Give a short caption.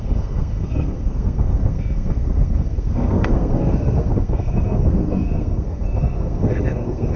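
Wind buffeting the microphone in flight under a tandem paraglider, with a variometer beeping in runs of short high beeps whose pitch creeps upward, the sign of rising air.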